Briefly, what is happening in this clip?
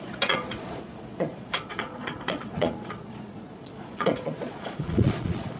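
Hand ratchet wrench clicking in short, irregular runs on a front brake caliper bolt, mixed with metal clinks of the tool.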